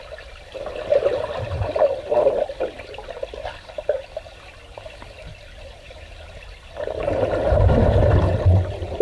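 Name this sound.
underwater bubbles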